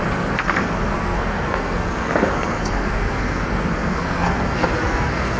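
A few faint light clicks from a screwdriver backing a screw out of a plastic steering column cover, over a steady low background rumble.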